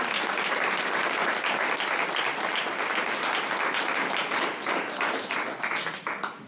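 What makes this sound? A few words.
applause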